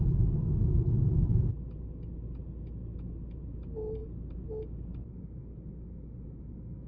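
Low rumble of city road traffic, loud for about two seconds and then cutting abruptly to a quieter street background. Over it runs a string of quick, even ticks, about three a second, with two short pitched beeps in the middle.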